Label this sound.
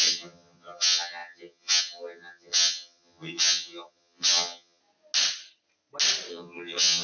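smack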